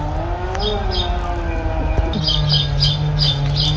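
A small bird chirping: two quick chirps about a second in, then a steady run of about three short chirps a second from the middle on. Under it runs a steady low drone that wavers slightly in pitch.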